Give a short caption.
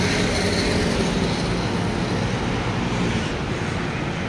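City road traffic.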